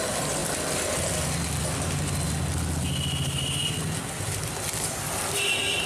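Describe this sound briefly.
Busy road traffic rumbling steadily.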